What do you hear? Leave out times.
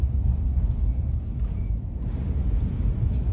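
Steady low rumble inside the cabin of a vehicle driving on a snowy highway: road and wind noise.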